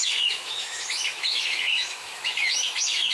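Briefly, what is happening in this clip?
Small birds chirping, many short high calls.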